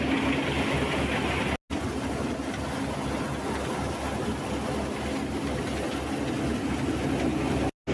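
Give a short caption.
A tractor-driven wheat thresher running with a loud, steady mechanical drone as it processes wheat.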